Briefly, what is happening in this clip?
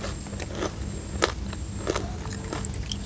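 Close-up crunching and chewing of crisp pani puri shells filled with spiced water, in irregular crackles.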